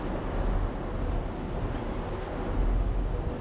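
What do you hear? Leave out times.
A car driving: steady road and engine noise with a faint steady hum, and wind buffeting the microphone.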